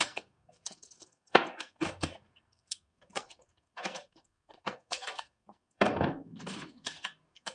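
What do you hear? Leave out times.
Truper hand rivet tool setting pop rivets in aluminium angle: light clicks and handling knocks, with sharp snaps as the rivet mandrels break off.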